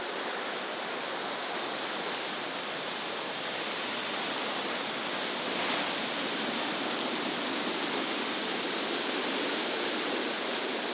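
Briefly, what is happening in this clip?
Rough sea breaking against shoreline rocks: a steady rushing wash of surf.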